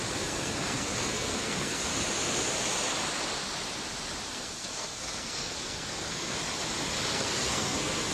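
Surf breaking and washing up over a sandy beach at the water's edge. The wash eases off about halfway through as the water drains back, then builds again as the next wave breaks near the end.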